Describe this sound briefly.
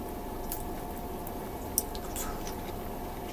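Wet, squishy chewing and biting of balbakwa, a bony beef stew, eaten by hand, with a few sharp clicks, over a steady background hum.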